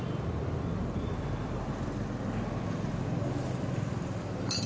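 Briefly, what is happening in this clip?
Steady low rumble of street traffic.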